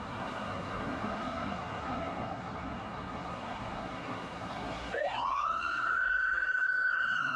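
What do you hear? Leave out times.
Road traffic noise.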